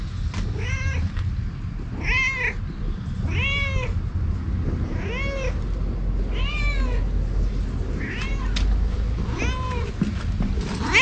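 Ginger-and-white stray cat meowing over and over, about eight meows a second or so apart, each rising then falling in pitch; the last one, near the end, is the loudest.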